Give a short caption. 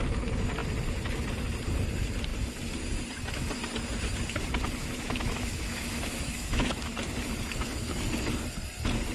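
Wind rushing over the microphone and tyres rolling on a dirt trail as a hardtail mountain bike descends at speed, with the bike rattling and knocking over bumps now and then.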